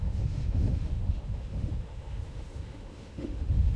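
Wind buffeting the handheld recorder's microphone: an uneven low rumble that rises and falls in gusts, dipping about three seconds in and swelling again near the end.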